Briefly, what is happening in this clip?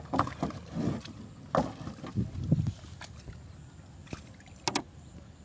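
Scattered knocks and clunks of a rusty steel-rod fish trap being handled in a small boat, its frame bumping against the boat.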